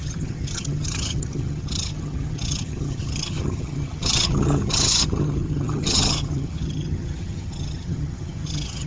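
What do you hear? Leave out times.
Siamese cat purring steadily close up while being scratched under the chin, with many short rustling ticks from fingers moving through its fur.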